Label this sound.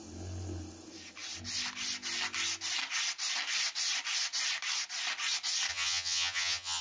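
sandpaper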